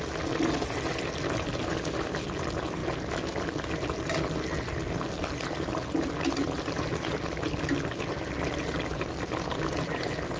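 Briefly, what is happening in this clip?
Chicken and tomatoes simmering in their own juices in an uncovered clay pot, with a steady bubbling and a few faint clicks of metal tongs against the food and pot.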